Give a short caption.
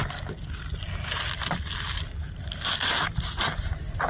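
Fresh spinach leaves and stems being sliced against a curved hand-held iron blade: irregular crisp snips and scrapes.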